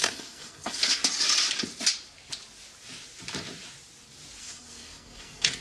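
Wet floorcloth being rubbed and scrubbed across a wooden floor, in swishing bouts about half a second in and again near the end, with scattered light knocks.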